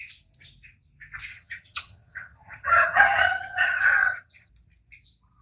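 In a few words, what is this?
rooster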